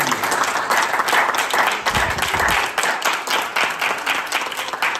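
A small crowd applauding with many hand claps, thinning out and getting quieter toward the end.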